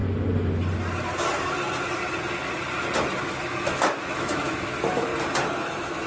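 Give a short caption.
Heavy diesel truck engine running.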